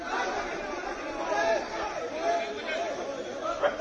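A crowd of men talking and shouting over one another, with one short, sharp louder sound just before the end.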